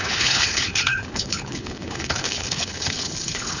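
Small landslide of loose schist gravel and stones sliding down a slope after being knocked loose by a shovel: a dense clattering rattle of small stones, loudest in the first second.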